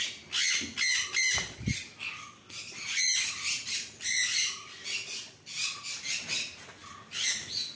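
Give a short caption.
Sun conures calling: repeated bursts of harsh, high-pitched squawks with short pauses between them.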